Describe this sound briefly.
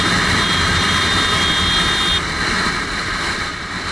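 Wind rushing over the microphone with a Lifan KPR150 motorcycle's single-cylinder engine running at high speed.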